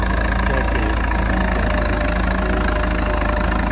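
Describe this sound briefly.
1935 Minneapolis-Moline Twin City FTA tractor engine running steadily under load, pulling a three-bottom plow.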